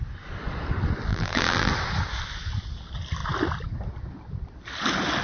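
Small sea waves breaking and washing up a sandy beach, in louder surges about one and a half seconds in and again near the end, over a low rumble of wind on the microphone.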